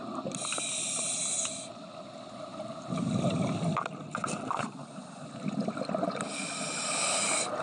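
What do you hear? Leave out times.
Scuba diver breathing through a regulator underwater. Each inhalation is a hissing rush of air and each exhalation a low rumble of bubbles.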